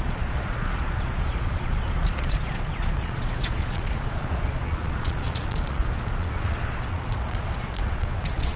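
Wind rumbling on the microphone, with scattered faint, high-pitched ticks from about two seconds in.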